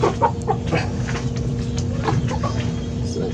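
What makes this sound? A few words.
chicken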